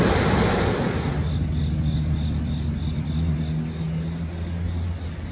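Steady rush of water released at the foot of a concrete gravity dam, cutting off about a second in. Then an insect chirps in short, high notes about three times a second over a low steady hum.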